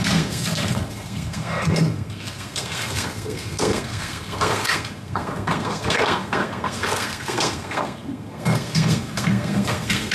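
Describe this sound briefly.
Scattered sharp knocks and clicks of cupboard doors, drawers and small items being handled while someone rummages for a small bottle.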